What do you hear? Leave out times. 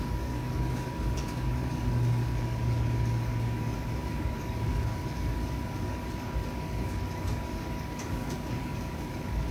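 Inside a TTC streetcar as it pulls into a station loop: a steady low rumble of the car running on its rails, with a constant high whine throughout.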